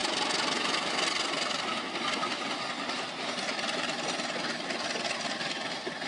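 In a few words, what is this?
train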